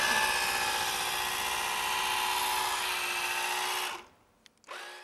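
Small electric motor of a Nikko Sea Racer RC boat, whining steadily at running speed. It cuts off abruptly about three and a half seconds in, comes back briefly for half a second, then stops.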